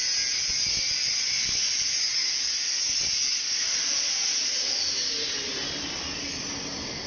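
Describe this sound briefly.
Angle grinder with a cut-off disc cutting through a metal railing tube, a steady high-pitched whine and hiss.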